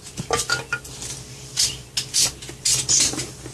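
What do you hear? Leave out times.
Hands handling trading cards and a metal Pokémon card tin: scattered light clicks and taps.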